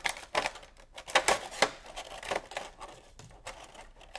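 A clear plastic accessory bag crinkles and crackles as a pocket knife slits it open: a run of irregular sharp clicks and rustles.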